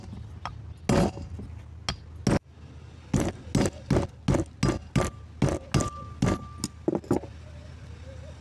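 Hammer blows on a wooden block, driving a ball bearing into its seat in a Bosch alternator's aluminium end housing. Three spaced knocks, then a quick run of about a dozen taps, about three a second, until the bearing is seated.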